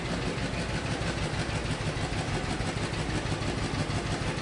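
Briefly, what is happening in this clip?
Veteran car's single-cylinder engine, just started, idling with a steady, rapid beat.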